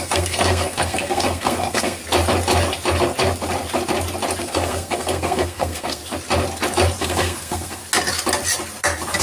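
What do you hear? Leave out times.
A metal spoon stirring and scraping thick masala paste around an aluminium kadai, in irregular strokes, with the paste sizzling as it fries in oil.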